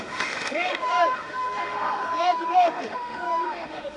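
Voices of children and adults calling out across a football pitch, with one long held call from about a second in until near the end and a few sharp knocks in the first second.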